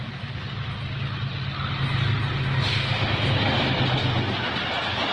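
Diesel locomotive of a passenger express approaching and passing close at speed: its engine drone grows louder to a peak about two and a half to three and a half seconds in. The rush and rattle of the passenger coaches rolling by takes over after that.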